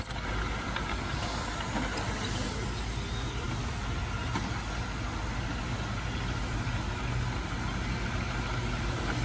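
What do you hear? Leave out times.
Diesel engine of heavy earthmoving machinery running steadily, a continuous low engine sound with no sharp events.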